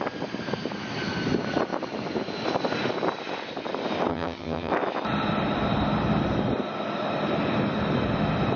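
F-35 Lightning II fighter's jet engine at high power on takeoff, a rough crackling rumble under a slowly falling whine. About five seconds in it cuts sharply to a steadier jet whine with a low hum, from an F/A-18 Hornet's engines as it taxis.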